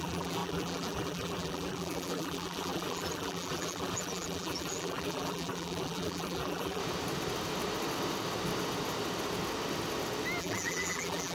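Steady road and engine noise of a car driving along a highway, heard from inside the cabin, with a few faint high-pitched squeaks near the end.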